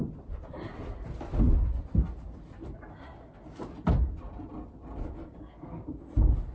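Footsteps on wooden stairs and bumps of a bulky piece of furniture being carried up them: scattered knocks with a few heavy thuds, the loudest about a second in and another near the end.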